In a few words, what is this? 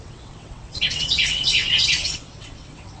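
bird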